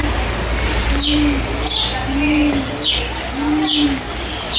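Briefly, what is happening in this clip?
A dove cooing.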